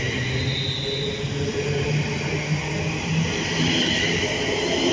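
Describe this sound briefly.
Class 350 Desiro electric multiple unit pulling away close by, its traction motors whining in several tones that climb slowly in pitch as it gathers speed, over a steady rumble of wheels on rail.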